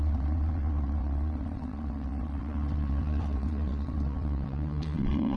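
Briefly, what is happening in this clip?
BMW M4's twin-turbo straight-six, fitted with straight-pipe exhaust, free-revved repeatedly while parked. Loud rev blips rise and fall in pitch in several clusters, with the engine settling back to idle in between.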